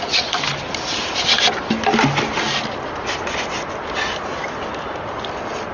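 Handling noise from plastic bottles, rope and a hook being worked by hand: a few sharp clicks and rustles in the first half, then quieter.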